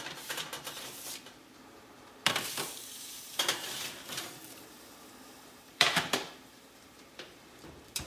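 Metal baking sheets rattling on the oven rack as they are slid out, then clanking down onto the stovetop twice. A louder bang follows as the oven door is shut.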